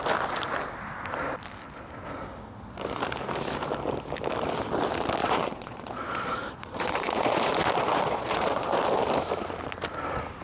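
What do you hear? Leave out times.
Plastic compost sacks crinkling and rustling in irregular bursts as they are lifted, upended and emptied, with compost spilling out onto the soil.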